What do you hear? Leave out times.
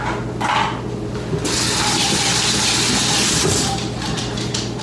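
A few short knocks and clatters.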